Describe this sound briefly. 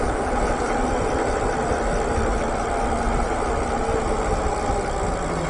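Lyric Graffiti electric bike being ridden: a steady rush of wind and tyre rumble on asphalt, with a faint motor whine.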